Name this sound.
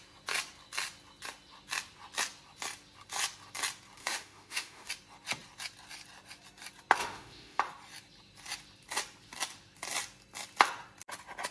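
knife chopping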